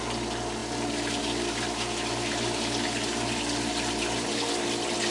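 Honing oil pouring and splashing from a CNC cylinder hone's coolant nozzle onto the engine block, over the machine's steady motor hum, as the six-stone hone head feeds its stones out to the bore diameter. A low part of the hum drops out about four and a half seconds in.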